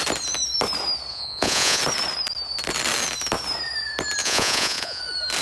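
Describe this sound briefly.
Fireworks going off in quick succession: repeated sharp bangs and crackle.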